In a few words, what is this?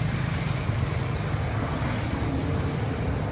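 road traffic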